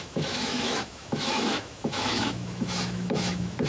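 Squeegee scraping wet chalk paste across a mesh silk-screen transfer on a chalkboard, in several short, faint strokes about a second apart.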